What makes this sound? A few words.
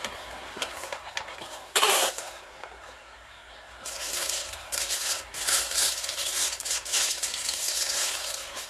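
cardboard box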